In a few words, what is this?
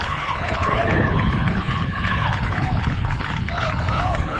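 voices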